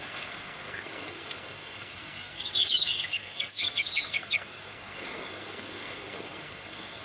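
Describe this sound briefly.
Songbirds singing in scattered short, high chirping phrases.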